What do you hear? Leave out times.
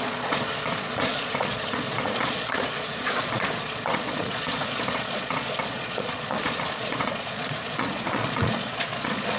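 Wooden spatula stirring a thick tomato mixture frying in a pot: a steady sizzle with irregular scrapes and taps of the spatula against the pot.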